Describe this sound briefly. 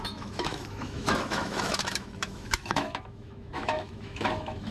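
Empty aluminium drink cans clinking and clattering as they are handled in a plastic basket and fed one at a time into a TOMRA reverse vending machine, whose intake mechanism rattles and crushes as it takes them.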